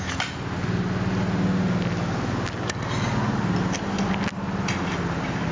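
A motor vehicle's engine running close by, a low steady hum that swells about half a second in and holds. A spoon clinks on a plate a couple of times.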